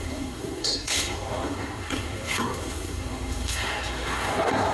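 A metal spoon stirring and scraping dried fish in a frying pan, with several sharp clinks of the spoon against the pan, the loudest about a second in. Near the end the fish is scraped out of the tilted pan onto a plate.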